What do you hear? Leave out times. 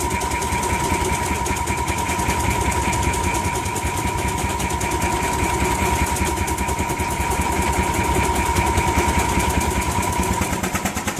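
16 HP Advance steam traction engine running under belt load, driving a power eater through a long flat belt from its flywheel, with a fast even exhaust beat.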